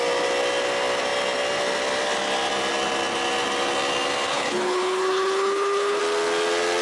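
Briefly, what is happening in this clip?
Yamaha YZF-R1 RN22 crossplane inline-four under hard acceleration.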